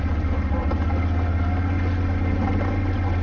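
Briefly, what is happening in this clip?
Can-Am ATV engine running at low trail speed, its pitch rising and falling gently as the throttle is worked over rough ground, with a few faint clicks.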